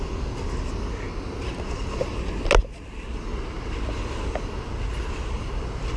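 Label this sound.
fishing reel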